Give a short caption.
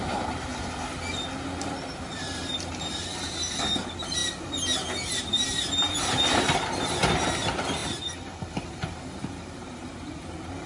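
Volvo crawler excavator's diesel engine running steadily under load while its bucket digs into broken rock. Rock clatters and scrapes against the steel bucket.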